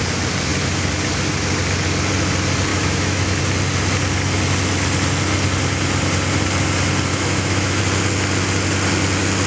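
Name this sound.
tractor engine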